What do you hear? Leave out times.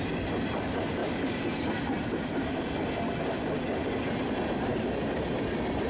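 Freight train of covered hopper cars rolling steadily past: a continuous rumble of steel wheels on rail with a clickety-clack from the wheels.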